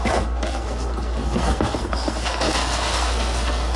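A long cardboard product box being handled and lifted, giving a few light knocks, over a steady low hum.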